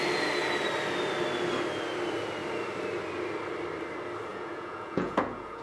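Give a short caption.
Table saw finishing a cut through a thick softwood board.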